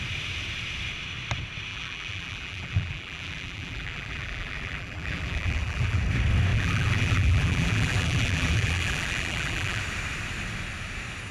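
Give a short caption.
Wind rushing and buffeting over a skydiver's head-mounted camera microphone under an open parachute canopy.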